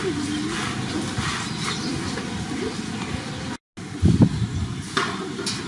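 Steady outdoor background rumble and hiss. It drops out briefly about four seconds in, and a short, loud thump follows soon after.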